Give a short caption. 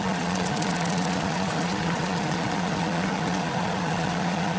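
A steady low hum, like a kitchen motor running, over the simmering of a chicken and pineapple stew in a pan, with a few light knocks of a wooden spoon against the pan as it is stirred.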